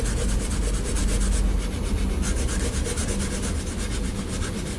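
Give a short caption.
Wax crayon rubbing on paper in steady, continuous strokes as a circle is coloured in orange.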